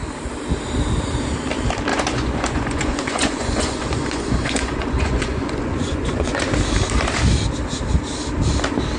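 Brown paper takeaway bag crinkling and rustling in a run of sharp crackles from about one and a half seconds in, as its taped-shut top is pulled open by hand. A steady low rumble runs underneath.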